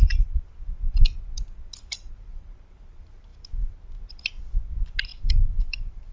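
Typing on a computer keyboard: irregular keystroke clicks in short runs, with dull low thuds under them and a brief pause about two and a half seconds in.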